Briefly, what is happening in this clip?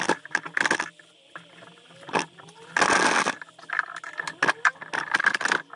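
Metal engine parts clanking, rattling and scraping while a Mercury 1500XS J-block outboard engine is taken apart by hand: many irregular knocks, with a couple of short lulls.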